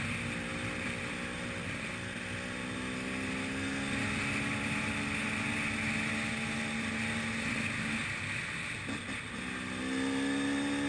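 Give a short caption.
Enduro motorcycle engine heard from the rider's seat, running steadily under way.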